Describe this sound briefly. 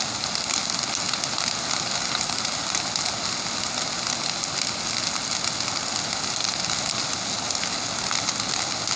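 Brush pile of green juniper bushes burning: a steady hiss of flame with frequent sharp crackles and pops throughout.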